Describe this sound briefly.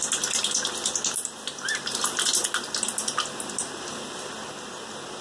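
Ducklings paddling and dabbling in shallow bathtub water, bills dipping and snapping after minnows, making many small splashes and drips.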